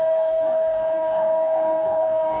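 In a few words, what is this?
horn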